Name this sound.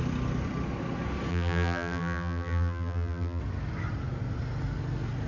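vehicle engine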